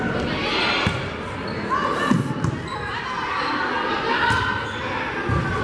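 Volleyball rally in a gym: several sharp smacks of the ball on players' arms and hands, heard against players' calls and crowd voices echoing in the hall.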